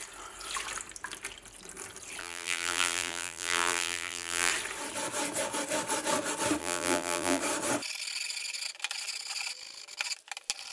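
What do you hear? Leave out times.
Hand brush scrubbing the rusted steel blade of a WW1 Mannlicher M1895 ersatz bayonet in a shallow bath of liquid, scraping off rust.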